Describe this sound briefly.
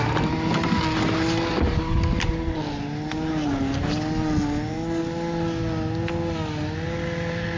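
A boat's motor running with a steady humming whine that drifts slightly up and down in pitch as its speed changes, with a few sharp clicks over it.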